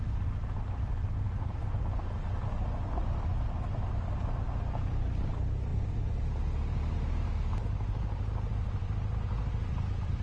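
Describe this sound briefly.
BMW R 1250 GS motorcycle's boxer-twin engine running steadily while riding a gravel road, with continuous road and riding noise picked up by the bike-mounted camera.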